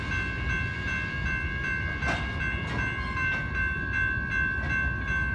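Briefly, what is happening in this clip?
Railroad crossing bell ringing steadily over the low rumble of freight cars rolling slowly past.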